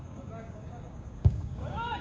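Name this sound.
football kick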